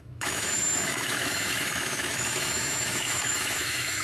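Power drill with a metal bit drilling out the rivet that holds a motorcycle helmet's chin-strap fitting. The drill runs steadily with a high whine, starting about half a second in and stopping just before the end.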